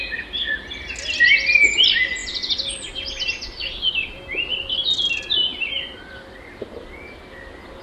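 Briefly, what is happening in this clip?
Songbirds singing.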